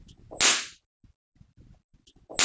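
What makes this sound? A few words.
hand clap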